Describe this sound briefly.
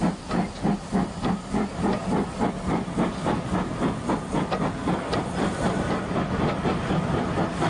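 Steam locomotive sounds.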